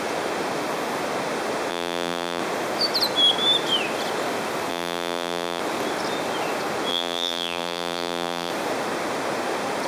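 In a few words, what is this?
songbird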